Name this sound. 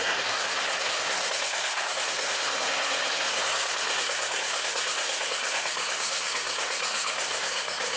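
excavator engine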